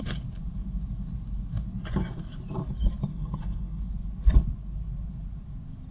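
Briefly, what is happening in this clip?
Blue tit shuffling and scratching in the moss nest inside a wooden nest box: quick clicks and scrapes of claws against the wood.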